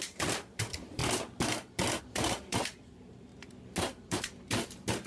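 A meat tenderizer striking the skin of a whole raw suckling pig over and over, sharp strikes about three a second. The strikes pause for about a second near two and a half seconds in, then start again. The tool is puncturing the skin so the fat can render out and the skin crisp into crackling.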